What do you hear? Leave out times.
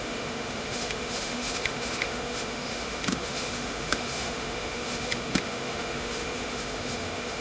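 Gloved hands handling a Parnis automatic wristwatch, with light fabric rustle and a few sharp, sparse clicks as the pulled-out crown is turned to set the hands. A faint steady hum runs underneath.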